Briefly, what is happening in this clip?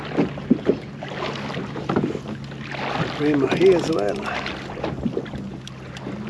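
Water slapping and knocking against a Perception Pescador Pilot 12 fishing kayak, mixed with irregular handling knocks as the angler works on his fishing tackle.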